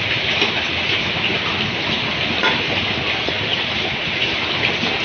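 Batter-coated eggplant slices deep-frying in hot oil in a steel kadai: a steady sizzle with small crackles as a slotted spoon moves through the pan and lifts them out. One sharp click about halfway through.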